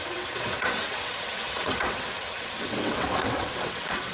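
Sliced zucchini and onion sizzling steadily in a stainless pot as they saute, with a knife knocking sharply on a cutting board three times, about once every second or two, and a softer knock in between.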